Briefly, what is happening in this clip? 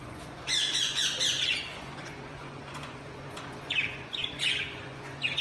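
Indian ringneck parakeets squawking.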